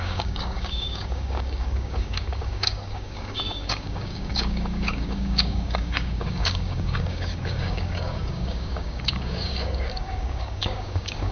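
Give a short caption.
Close-miked eating: a mouthful of fried tofu and tempeh with chilli sambal being bitten and chewed, with many small sharp crunches scattered throughout. A steady low hum runs underneath.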